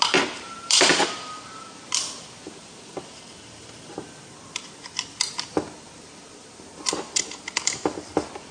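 Small metallic clicks and clinks of a ring spanner on a little nut on the aluminium top cover of a CAV injection pump as the nut is tightened. The loudest clink, about half a second in, rings briefly, and lighter ticks come irregularly after it.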